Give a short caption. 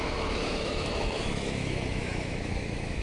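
Street traffic: a steady road rumble with vehicles passing close by.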